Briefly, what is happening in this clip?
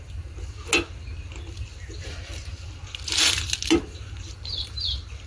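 Cloth rustling and small metal clicks as a chrome exhaust turbo whistle is held in a rag and its set screw is turned with an Allen key.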